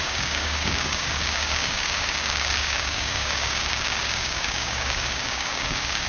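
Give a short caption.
Steady rain falling, an even hiss.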